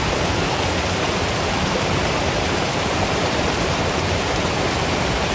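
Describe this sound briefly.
Small mountain creek running over rocks, a steady rushing of water.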